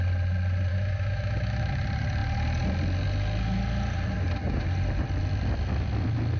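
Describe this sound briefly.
Motorcycle engine running steadily on the road, with only small changes in pitch.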